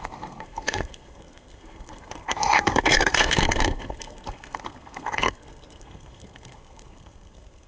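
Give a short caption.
Underwater sound picked up by an action camera sitting in the water.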